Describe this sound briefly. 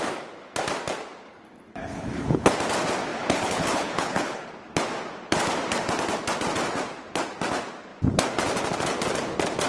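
A line of rifles firing many rapid, overlapping shots, the cracks following one another almost without a break, with short lulls between strings.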